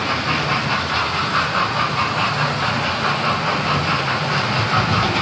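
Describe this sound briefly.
Model railway trains running on the layout: a steady whirr and rattle of wheels on the track.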